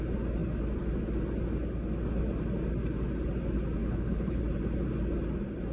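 Steady low rumble and hiss inside a parked car's cabin, typical of the car idling with its fans running.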